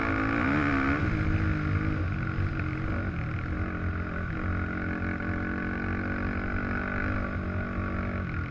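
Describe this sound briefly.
Yamaha dirt bike engine running while riding a trail, heard from a helmet-mounted camera.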